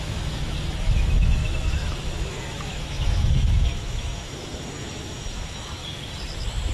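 Outdoor ambience: an uneven low rumble of wind on the microphone, with faint short bird chirps and a thin, steady high insect buzz.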